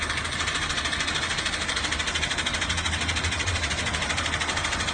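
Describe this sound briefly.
A sheet of paper stuck to the front of a running electric desk fan, flapping and rattling fast and evenly in the airflow over the low hum of the fan.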